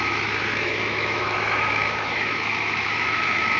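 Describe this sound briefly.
Diesel tractor engine running steadily under load while it pulls a heavily loaded sand trolley up a sandy cut.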